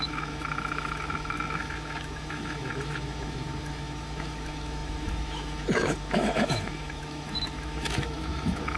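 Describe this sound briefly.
Lion feeding on a giraffe carcass: quiet tearing and crunching at the hide and flesh.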